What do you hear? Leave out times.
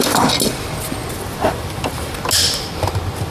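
Farrier's steel hand tools working the horseshoe nails in a shod hoof. First come scattered single sharp metal clicks and clinks.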